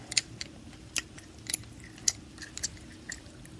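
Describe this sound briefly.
Near quiet.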